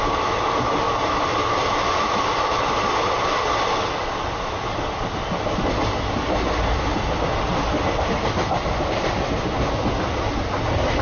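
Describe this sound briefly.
Express passenger train running at speed, heard from the open coach doorway: a steady rumble of wheels on rail with clickety-clack over the joints.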